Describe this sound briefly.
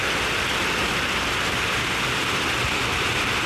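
Steady wash of shallow sea water rippling and lapping at the water's edge.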